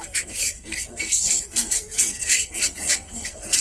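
Pigs in a pen: a nursing sow grunting low while her piglets suckle, with rapid, irregular rustling and scuffling from the litter.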